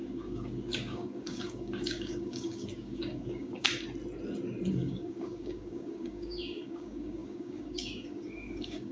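Fingers mixing rice with thin chicken curry in a steel plate: soft wet squishing and light clicks against the metal, the sharpest click about three and a half seconds in. Two short high chirps come in the second half.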